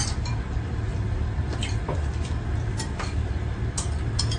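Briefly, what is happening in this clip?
Metal spoons and ladles clinking against plates, bowls and a steel hot pot as food is served, in scattered light clinks, with a steady low hum underneath.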